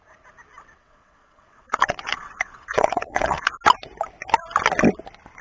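Seawater sloshing and gurgling against a waterproof action-camera housing as it bobs at the surface and dips under, a run of irregular splashes and clicks starting about two seconds in.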